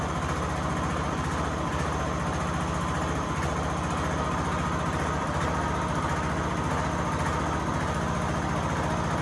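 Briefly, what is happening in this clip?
Wheel Horse lawn tractor engine running steadily at an even speed with no revving, sounding in good health after two years of sitting, started without the carburettor being cleaned. Two light clicks come over it later on.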